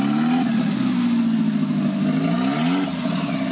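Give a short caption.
Audi S3 1.8-litre 20-valve turbocharged four-cylinder running with no exhaust fitted.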